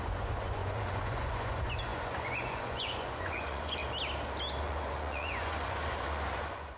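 Outdoor ambience: a steady hiss with a low rumble, and a bird giving a string of short chirps in the middle. The sound fades out near the end.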